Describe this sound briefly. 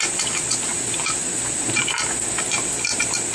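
Shetland sheepdog puppy eating dry kibble from a bowl.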